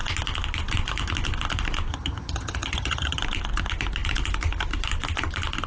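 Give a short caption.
AR87 mechanical keyboard with Cherry MX Red linear switches, lubed with GHV4 and fitted with 60 g springs, being typed on fast and continuously, with a few brief pauses in the keystrokes.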